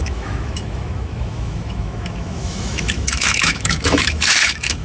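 Die-cast toy cars shifting and rattling in a plastic basket as it is handled, in two short rustling bursts over a low background rumble.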